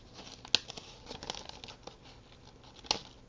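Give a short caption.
Paper craft pieces being handled: scattered rustling, crinkling and small taps.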